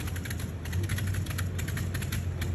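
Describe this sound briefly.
Modified pulling tractor's engine idling, a steady low rumble with a rapid clatter of ticks.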